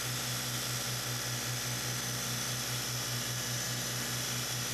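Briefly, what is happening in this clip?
Electric belt grinder running with a steady hum and an even hiss as an usuba knife blade is held against the abrasive belt, grinding off rust.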